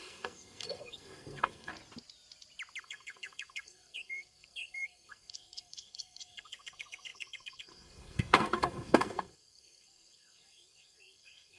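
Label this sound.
drill, birds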